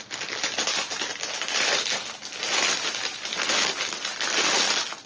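Thin clear plastic film wrap crinkling and rustling as hands work at it to unwrap a folded shirt, a continuous crackle that rises and falls.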